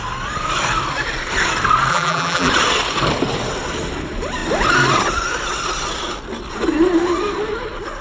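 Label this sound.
RC car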